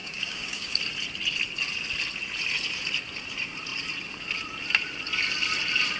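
Diesel poured from a plastic jerrycan into a plastic filter funnel, a steady trickle and splash of fuel.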